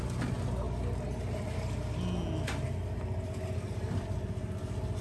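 Steady low rumble of a moving vehicle's engine and running noise, with a single sharp click about two and a half seconds in.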